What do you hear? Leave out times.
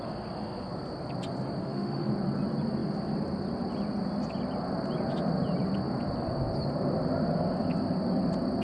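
Small business jet's rear-mounted turbofan engines at takeoff power, a steady distant rumble as the jet climbs away after lift-off.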